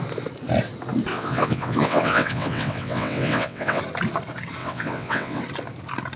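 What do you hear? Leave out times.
Pigs grunting, mixed with many short, irregular clicks and scuffling noises.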